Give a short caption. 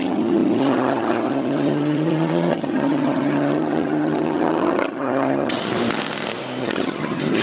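Mitsubishi Lancer Evolution rally car's turbocharged four-cylinder engine revving hard under acceleration. The pitch climbs, drops at each gear change and climbs again, several times over.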